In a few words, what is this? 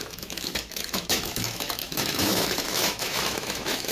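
plastic wrap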